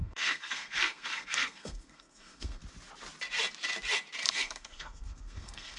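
Hand saw cutting through a dead spruce log in quick back-and-forth strokes, about two to three a second, with a short pause partway through.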